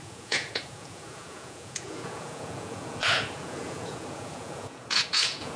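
Hard parts and tools being handled during a hydraulic cylinder seal rebuild: a few sharp clicks and knocks. There is a quick pair near the start, a faint one, a single loudest knock in the middle, and another quick pair near the end.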